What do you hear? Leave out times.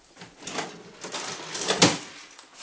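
Movement and handling noises: rustling with scattered knocks.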